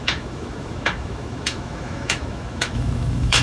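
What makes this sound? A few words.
hands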